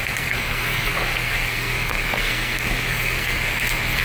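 Steady low hum and hiss of factory machinery, with a few faint ticks and rustles of plastic being handled.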